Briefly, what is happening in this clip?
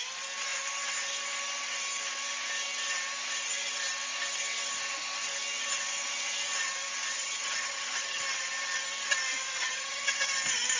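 Ryobi 40V Expandit battery string trimmer running at speed, its electric motor whining steadily over the hiss of the line slashing through tall weeds and grass. The whine dips in pitch now and then as the line bites into thick growth.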